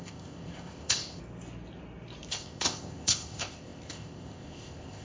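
Close-miked chewing of a bite of grilled pork chop: about half a dozen sharp crunches and mouth clicks, most between a half and four seconds in, over a steady low hum.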